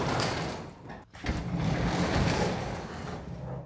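Sectional garage door being pulled down by hand, its panels rolling down the metal tracks with a steady rumble. The rumble stops briefly about a second in, then carries on until the door is nearly shut.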